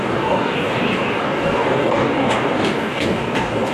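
Background chatter of people at an indoor swimming pool, with one sharp click about one and a half seconds in and a few lighter clicks after it.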